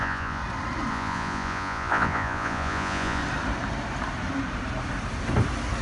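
Torqeedo Cruise 2.0 RL electric outboard motor winding down: its whine falls in pitch and fades in the first half-second. A sharp click comes about two seconds in and a softer thump near the end, over a steady background hum.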